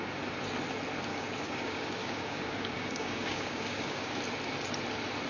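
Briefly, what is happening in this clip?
Hot oil sizzling and crackling as breadcrumb-coated chicken kebabs are laid into a shallow frying pan and start to fry.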